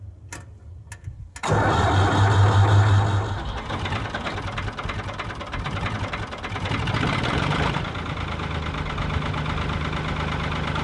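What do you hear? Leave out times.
Ford 3000 tractor's three-cylinder diesel engine cold-started with no ether and no heater plugs. A few clicks come first.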